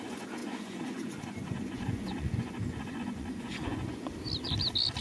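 Uneven low rumble of wind on the microphone over open moorland, with a small bird's quick twittering phrase about four and a half seconds in.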